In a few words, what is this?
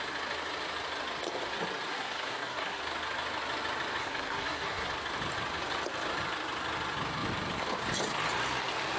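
off-road vehicle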